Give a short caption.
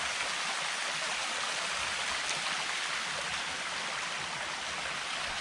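Small waterfall trickling and splashing down a rock face into a shallow stream: a steady rush of water.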